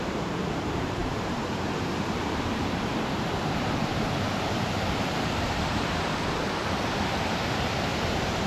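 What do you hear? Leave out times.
Loud, steady rush of water from a large waterfall.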